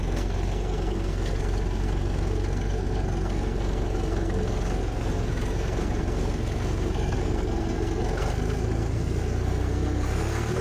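Hindustan 80 tractor's diesel engine running steadily at a low idle, with a knocking rumble; the low note shifts slightly near the end.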